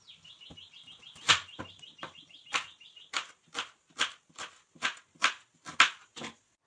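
Kitchen knife chopping a raw green banana on a wooden cutting board, about a dozen sharp knocks at roughly two a second as the blade goes through and strikes the board. A bird chirps in a fast run of high notes during the first half.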